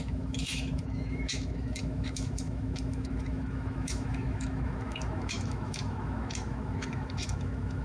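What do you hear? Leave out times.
Scattered small clicks and taps of 3D-printed plastic parts and small screws being handled and fitted together by hand, over a steady low hum.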